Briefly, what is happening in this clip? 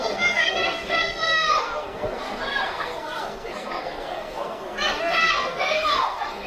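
Children's voices shouting and calling out to one another in a series of high calls.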